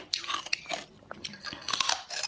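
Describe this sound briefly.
Hard ice being bitten and chewed: fast, irregular crunching and cracking of frozen ice between the teeth, almost without pause.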